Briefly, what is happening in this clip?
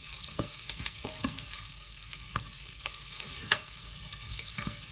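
Sliced onion and garlic sizzling in melted butter in a stainless steel saucepan, sautéing until translucent. A spatula stirs them, scraping and knocking against the pan with scattered sharp clicks, three of them much louder than the rest.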